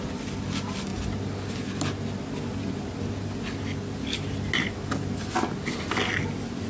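Kinetic sand being pressed into a small plastic pyramid mould by gloved hands and turned out: soft, crumbly scratching, with a few sharp clicks about four and a half and five and a half seconds in, over a faint steady hum.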